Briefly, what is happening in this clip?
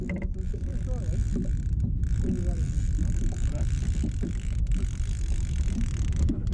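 Wind buffeting the microphone aboard a small aluminium fishing boat on choppy water: a loud, uneven low rumble that runs on with brief lulls.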